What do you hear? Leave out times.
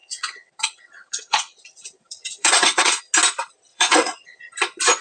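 Welded square-tube steel frames handled on a steel workbench.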